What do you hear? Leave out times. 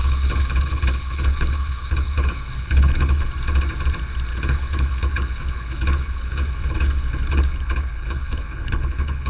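A car driving along a gravel road: the engine runs steadily under a constant rough tyre and road noise, with a heavy low rumble of wind buffeting on the microphone.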